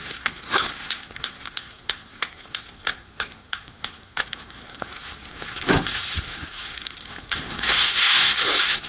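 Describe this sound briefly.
Small flat steel credit-card axe head, lashed to a stick handle, chopping into a small tree trunk.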